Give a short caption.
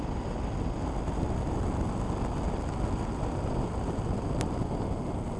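Motorcycle on the move, heard from a camera mounted on the bike: steady wind rush over the microphone mixed with engine noise.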